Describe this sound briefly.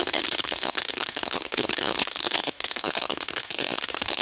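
Shogun 'Tailgate Party' 500-gram firework fountain spraying sparks: a steady hiss dotted with many crackles.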